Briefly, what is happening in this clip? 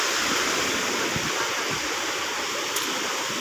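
Steady rushing noise of rough surf breaking on a sandy beach.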